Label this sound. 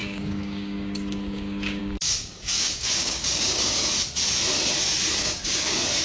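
spray gun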